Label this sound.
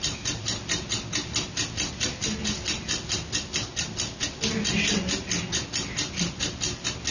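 ticking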